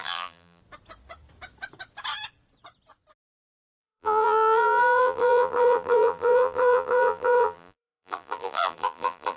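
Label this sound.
chicken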